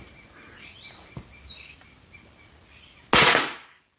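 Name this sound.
rifle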